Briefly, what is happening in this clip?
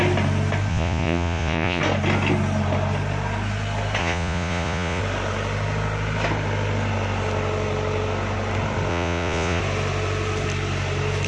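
Excavator's diesel engine running steadily while it digs and heaps wet mud.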